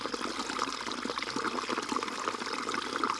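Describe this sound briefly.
Small artificial waterfall trickling and splashing steadily into a fish pond.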